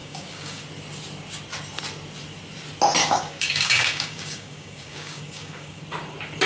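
A few short clinks and clatters of a spoon against a glass mixing bowl as sugar is spooned in: a cluster about three seconds in and one more near the end, over a faint steady hum.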